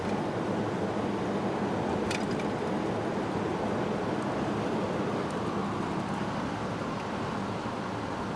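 Steady road noise inside a moving vehicle's cabin at highway speed: a rush of tyres and wind over a low engine hum. A short click about two seconds in, and a brief dip in the sound near the end.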